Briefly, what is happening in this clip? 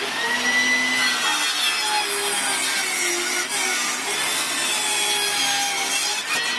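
Homemade table saw driven by a 1400 W Status SP190PL circular saw motor, with its original 190 mm blade.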